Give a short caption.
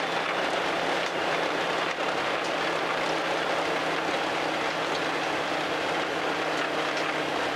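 Light aircraft's propeller engine running on the ground, heard from outside at the wing strut with heavy wind rush from the propeller wash on the microphone.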